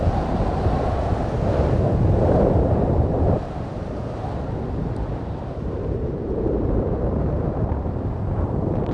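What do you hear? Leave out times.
Wind rushing over a helmet-mounted camera's microphone during flight under a BASE parachute canopy.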